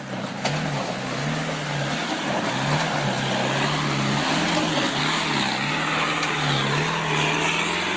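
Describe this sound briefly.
Land Rover Defender 90's diesel engine working under load as it climbs a rock track, the revs rising and falling.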